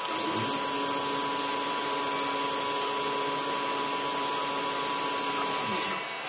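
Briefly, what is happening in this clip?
800 W CNC spindle running with a steady high whine while engraving aluminium on the rotary axis.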